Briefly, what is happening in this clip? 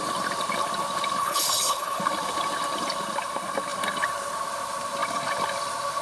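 Scuba diver breathing through a regulator underwater.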